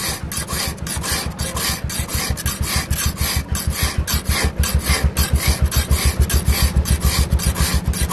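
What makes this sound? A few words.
metal file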